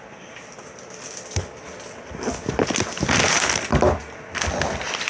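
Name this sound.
phone handling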